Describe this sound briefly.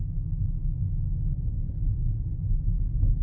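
Steady low rumble of a car driving, heard from inside the cabin.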